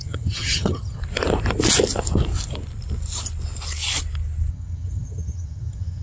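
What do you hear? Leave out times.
A macaque chewing crunchy food close by.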